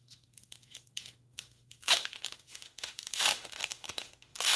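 The foil wrapper of a Pokémon TCG Evolutions booster pack being torn open and pulled apart. It crinkles softly at first, then in louder bursts about two seconds in, around three and a half seconds, and near the end.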